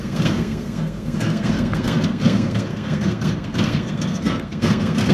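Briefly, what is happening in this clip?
A car driving past on the road.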